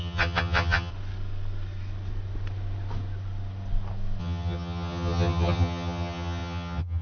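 A vehicle engine idling nearby with a steady low hum. A quick run of four or five sharp clicks comes about half a second in. The hum stops abruptly near the end.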